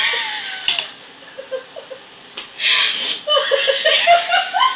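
Giggling and laughter in short, choppy bursts, with a sharp click about half a second in.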